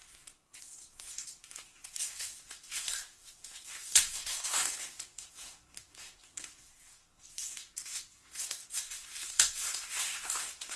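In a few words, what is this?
foil wrapper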